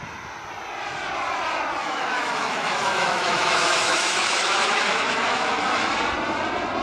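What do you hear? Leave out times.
Turbine engine of a radio-controlled model jet in flight.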